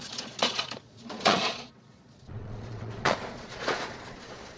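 A quick run of knocks and rustling, then a short lull and a steady outdoor hum with one sharp knock about a second after it begins.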